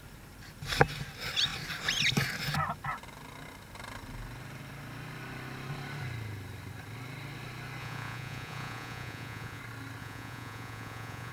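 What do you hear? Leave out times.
Quad bike (ATV) engine running at low speed, its low drone wavering up and down in pitch with the throttle.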